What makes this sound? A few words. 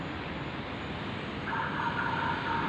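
train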